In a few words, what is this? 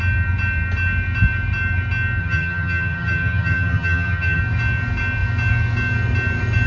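crossing bell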